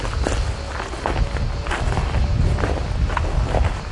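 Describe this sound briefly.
Footsteps of one person walking at an even pace over stony, grassy ground.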